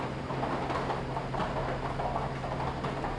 Woody House, 埔里鎮桃米里 - Inside the restaurant
Rainy Day, Inside the restaurant, Frog calls
Zoom H2n MS+XY